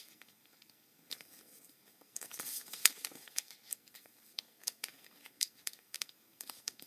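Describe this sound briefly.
Sheet of origami paper rustling and crinkling in the hands in short, irregular crackles as its corners are folded in to the centre point and the creases pressed flat with the fingers.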